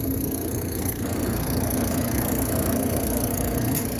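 Maytag electric dryer running, its drum turning with a loud, steady mechanical rumble: the abnormal noise the customer complains of when it starts to turn. A short click sounds about half a second in.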